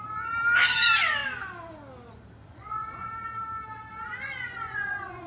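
Cats caterwauling in a street fight, giving long drawn-out yowls. The first swells to a loud wail about a second in and slides down in pitch. A second long yowl starts about three seconds in, rises and then sinks away.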